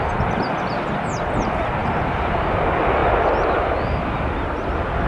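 Airbus A380 landing: steady jet noise from its four engines and the rush of air as the airliner flares and touches down.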